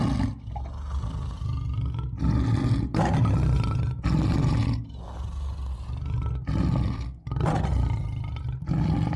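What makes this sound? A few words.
roar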